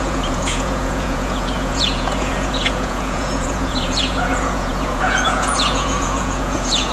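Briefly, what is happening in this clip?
Songbirds chirping and calling, many short high notes.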